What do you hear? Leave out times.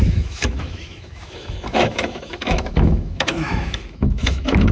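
Hinged wooden coop door, reinforced with 2x4s, being handled and swung shut: a run of irregular knocks and thumps.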